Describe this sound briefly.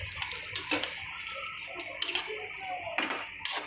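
Slotted steel spoon knocking and scraping against a kadhai as chopped tomatoes are pushed in and stirred through cooking ridge gourd: about a dozen irregular clinks over a steady hiss.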